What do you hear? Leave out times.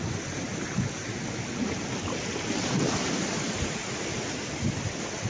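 Small waves and shallow sea water washing over a sandy beach: a steady hiss of surf. A few low thumps of wind buffet the microphone.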